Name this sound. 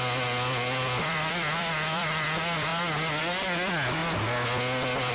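drone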